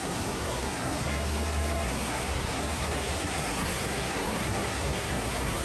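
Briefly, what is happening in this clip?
Flash floodwater rushing down a concrete driveway and pouring over a low wall into a channel: a steady rush of water with a deep rumble underneath.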